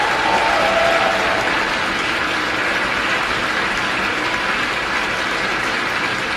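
Arena audience applauding steadily.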